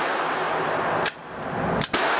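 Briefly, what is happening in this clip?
Handgun shots echoing in an indoor shooting range, about six at irregular intervals with long reverberant tails.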